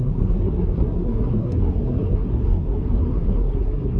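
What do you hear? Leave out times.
Cabin sound of a 2020 Subaru WRX STI's turbocharged flat-four with a Stage 3 tune and turbo-back exhaust, cruising steadily.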